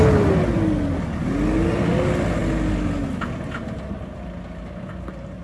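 JCB backhoe loader's diesel engine driving off under throttle: its revs drop about a second in and pick up again, and the sound fades as the machine pulls away.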